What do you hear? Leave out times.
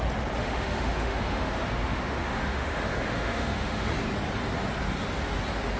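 Steady city street traffic noise: a continuous low rumble of road vehicles, with no single event standing out.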